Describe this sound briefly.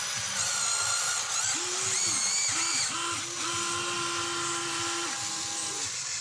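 Huina 1594 RC excavator's electric motors and gearboxes whining in repeated spurts as the boom, arm and bucket move. Each spurt rises to a steady pitch, holds, and drops away when it stops.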